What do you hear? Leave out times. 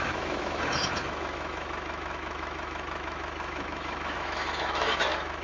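A steady engine-like motor running sound with a low hum, broken by a few sharp clicks.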